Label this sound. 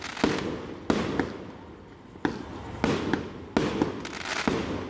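fireworks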